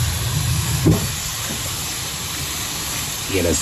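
Steady sizzling hiss of raw ribeye steak searing on a hot charcoal grill grate over white-hot coals, with a short spoken word about a second in and another near the end.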